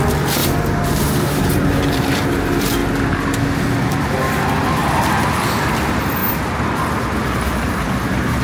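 Steady traffic and car engine noise, with a few knocks of cardboard boxes and groceries being loaded into an SUV's boot near the start.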